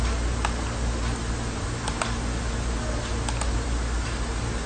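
Computer mouse clicking four times, mostly as quick double clicks, over a steady low hum.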